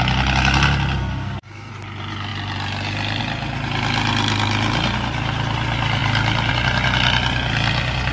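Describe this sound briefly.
Heavy diesel engine of earthmoving machinery running, its pitch rising and falling as it works.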